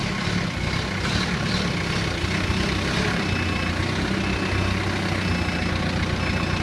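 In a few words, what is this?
forklift engine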